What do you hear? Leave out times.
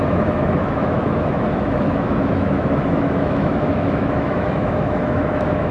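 Inland motor cargo ship's diesel engine running steadily as the vessel passes close by: a constant drone with a faint steady hum in it.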